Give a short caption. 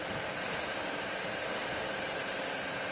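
Pressure washer running steadily, its jet of water spraying the finned coil of a window air conditioner to clean it, a constant hiss with a steady machine hum under it.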